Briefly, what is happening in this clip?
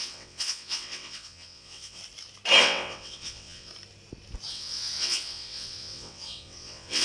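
Foil sachet of whipped-cream powder crinkling and rustling as it is shaken and squeezed to empty the powder into a plastic bowl.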